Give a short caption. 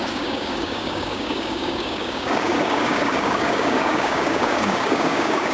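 Shallow water running and splashing as it pours out of concrete culvert pipes and spills over a low mud bank into a channel.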